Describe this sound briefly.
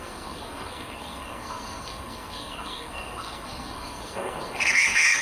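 Forest birds calling: a scatter of short chirps throughout.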